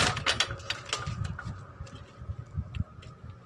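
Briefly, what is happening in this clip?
Metal clanks and knocks as a wheeled pneumatic wheel-nut wrench trolley is moved and its wrench set against a bus wheel hub.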